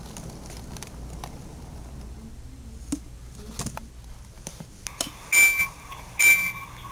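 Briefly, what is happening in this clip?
HO scale Amtrak model train with SDP40F locomotives running along the track with a steady hum.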